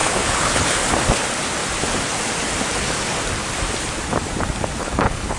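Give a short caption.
Rough sea surf breaking and washing over rocks, with wind buffeting the microphone in gusts.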